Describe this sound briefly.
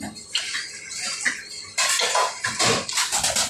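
Java sparrows feeding from a plastic tub of soft egg food: irregular pecking taps and clicks, with rustling in the straw and a few short chirps.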